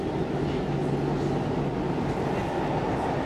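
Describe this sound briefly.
Stockholm Metro C14 carriage running along the line, heard from inside the car.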